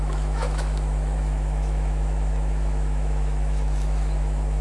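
Steady low electrical hum with a few faint clicks from a cardboard box being handled.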